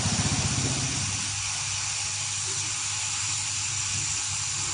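Hot-air rework station blowing a steady hiss of hot air onto a surface-mount chip to melt its solder for removal, with a low hum beneath.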